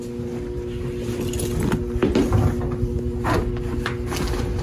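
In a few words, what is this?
furnace blower motor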